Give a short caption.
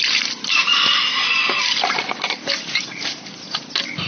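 Water splashing and dripping in a metal bowl as cut pieces of fish are rubbed and rinsed by hand.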